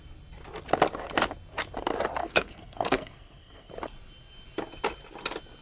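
Metal hand tools clattering and clinking as they are rummaged through and handled, in a string of irregular knocks and clinks.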